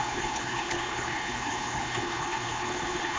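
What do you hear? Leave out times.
KitchenAid Artisan stand mixer running at a steady pitch as its beater mixes cooked potatoes. The motor holds its speed under the load without slowing.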